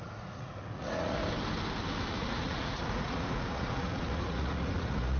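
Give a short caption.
Mercedes C63 AMG Black Series' 6.2-litre V8 with a catless iPE exhaust, accelerating hard and revving across a run of short clips: loud pulls with the pitch climbing and falling through gear changes.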